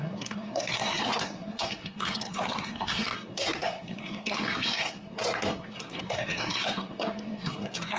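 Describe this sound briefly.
Water splashing and pouring in irregular bursts as a cup is dipped into hibiscus flowers steeping for bissap, over a steady low hum.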